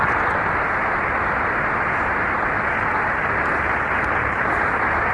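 Prolonged applause from a large audience on an old archival recording: dense clapping that holds steady without letting up.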